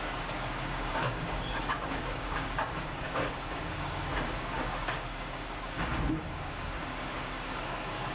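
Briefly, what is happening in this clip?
Loud, steady rumble and hiss of vehicle noise, with a man's voice partly buried under it.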